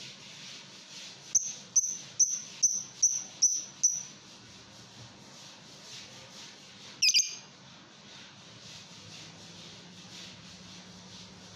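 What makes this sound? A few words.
lovebird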